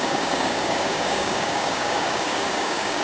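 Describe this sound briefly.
Loaded light diesel trucks driving through a hill-road bend.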